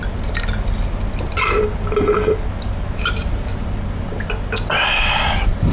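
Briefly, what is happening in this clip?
A person chewing and eating pork ribs.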